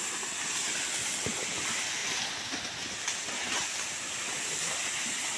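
Tall grass rustling and swishing against elephants as they push through it: a steady rustling hiss with a few faint snaps of stems.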